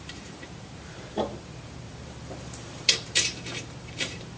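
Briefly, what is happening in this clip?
Light metallic clicks and clinks of bolts and washers being handled and threaded by hand into a fitness machine's metal front post, coming in scattered clusters over a steady low hum.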